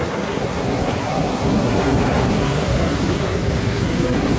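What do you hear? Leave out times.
Heavy, wind-churned surf breaking and washing up a sandy beach, with gusty wind buffeting the microphone.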